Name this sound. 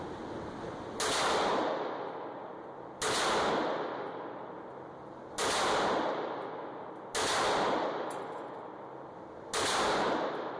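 pistol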